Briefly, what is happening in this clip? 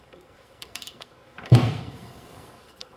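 Hand tools clicking lightly against metal as Allen screws are worked loose.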